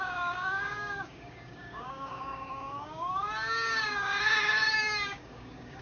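A long-haired domestic cat yowling while restrained for treatment: two long, drawn-out yowls that waver in pitch. The first trails off under one and a half seconds in, and the second, louder one ends suddenly about a second before the end. This is the protest of a cat that is unhappy at being held and handled.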